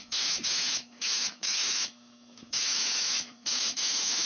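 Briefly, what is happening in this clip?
Compressed-air paint spray gun hissing in repeated short bursts as the trigger is pulled and released, spraying paint onto cardboard.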